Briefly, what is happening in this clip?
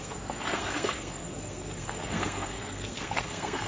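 Footsteps through tall grass and weeds, with irregular swishing and crunching rustles.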